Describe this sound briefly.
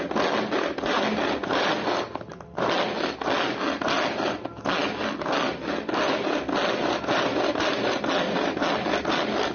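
Manual pull-cord vegetable chopper chopping onions. Each pull of the string spins the blades inside the plastic bowl with a loud whirring rattle, repeated pull after pull.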